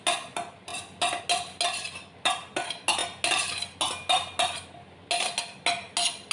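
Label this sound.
spoon and bowl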